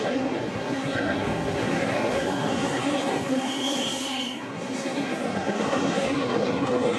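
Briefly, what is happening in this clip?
Double-stack intermodal well cars rolling past close by at track speed: a steady rumble and clatter of steel wheels on rail, with high wheel squeal coming and going.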